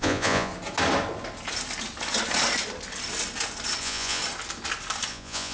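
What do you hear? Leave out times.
Objects being handled and set down on a wooden tabletop.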